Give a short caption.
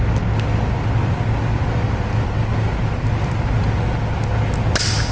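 Steady low background hum.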